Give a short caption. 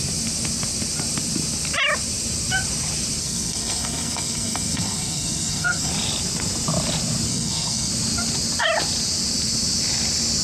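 Stray cat purring while it is stroked, with a few short meows.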